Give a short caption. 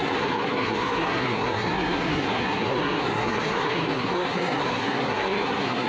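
Shallow river rushing steadily over rocks and boulders.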